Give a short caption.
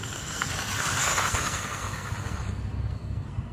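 Electric RC drag car on a 2S 7.4 V battery making a pass.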